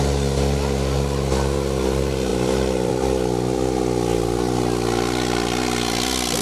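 New Holland 3630 tractor's three-cylinder diesel engine running steadily under load as it drags a weighted harrow through the dirt. Its note wavers slightly in pitch midway through.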